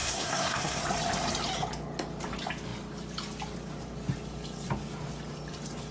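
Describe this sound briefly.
Water running into a kitchen sink as rice is washed and drained through a strainer.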